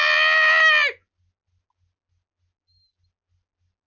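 A woman's voice-acted battle cry, the long held last word of Android 18's shout as she powers up, cutting off about a second in. After it, near silence with only a faint low pulsing about three times a second.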